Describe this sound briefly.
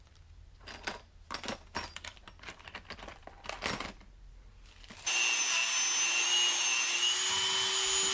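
A few light clicks and knocks of parts being handled.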